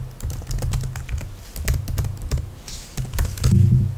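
Typing on a computer keyboard: a quick run of key clicks entering a line of code, with one louder, heavier key press near the end.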